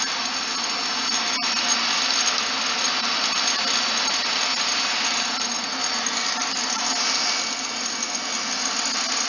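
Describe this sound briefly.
Handheld rotary tool with a small cutter grinding the spiral groove of a twisted wooden spindle.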